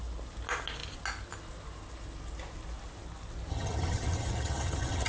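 Three light clicks of a steel spoon on the nonstick pan as ghee-roasted raisins and melon seeds are tipped onto thick dates halwa, over a faint low hum.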